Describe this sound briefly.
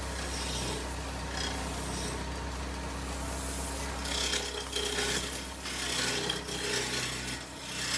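A wooden cot leg spinning on a lathe while a hand-held chisel cuts into it: a rough scraping hiss of wood being turned, surging and easing with each pass of the tool.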